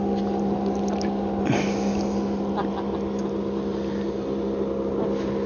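A steady low hum, with one short thump and a brief splash about one and a half seconds in as a caught fish is dropped back into the water.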